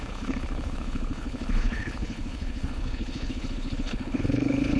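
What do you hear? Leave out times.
Suzuki DR-Z400SM's single-cylinder four-stroke engine running under changing throttle through tight corners, revs rising and falling.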